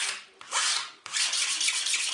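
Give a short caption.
Single-edge razor blade scraping the cured resin-and-fiberglass skin of a model airplane wing panel: a rasping scrape in a series of strokes with brief pauses between them, taking off excess resin to leave the surface smooth without cutting the glass fibers.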